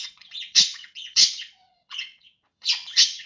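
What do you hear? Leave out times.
Pet budgerigar warbling: an irregular running chatter of chirps and squeaks with short pauses, and sharp clicks mixed in.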